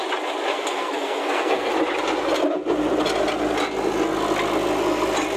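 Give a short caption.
JCB backhoe loader's diesel engine running hard, its deep note swelling in three spells as the front loader bucket pushes into broken stone, with sharp knocks and scraping of rock against the steel bucket.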